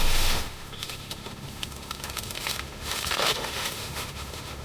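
Dry corn leaves and husks rustling and crackling as corn is handled in the field, loudest in the first moment, then softer with a couple of short crackles partway through.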